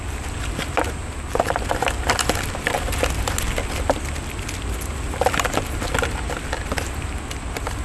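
Mesh fish trap being handled and shaken, crackling and clicking in irregular clusters, with one sharp click about half a second in.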